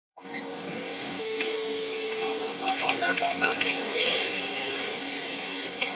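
Office background ambience that starts about half a second in: a steady machine hum with faint clatter, and a run of about eight short touch-tone telephone keypad beeps about two and a half to three and a half seconds in.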